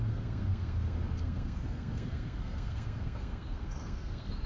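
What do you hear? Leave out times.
City street ambience: a steady low rumble of traffic.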